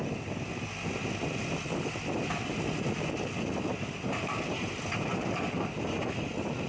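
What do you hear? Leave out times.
Cat 312 hydraulic excavator's diesel engine running steadily under load as the machine swings and dumps a bucket of dirt.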